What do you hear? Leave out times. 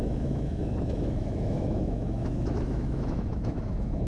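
Indian Chief Bobber's V-twin engine running as the motorcycle pulls away and rides along, with a steady rumble of wind on the microphone.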